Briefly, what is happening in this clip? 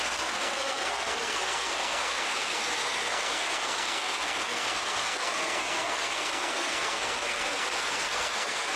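Waterfall rushing: a loud, steady, even noise.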